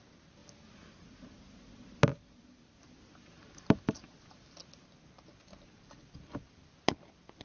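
Bearded dragon biting and chewing a worm: a handful of sharp, irregular clicks and crunches, the loudest about two and three and a half seconds in.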